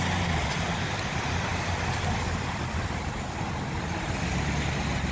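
Road traffic: a full-size van's engine running low as it pulls slowly past close by, its rumble strongest in the first second, over the steady noise of a queue of cars moving through a roundabout.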